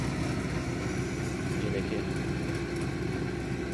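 Tractor engine running steadily under load, pulling a strip seeder that is sowing wheat through a very wet field.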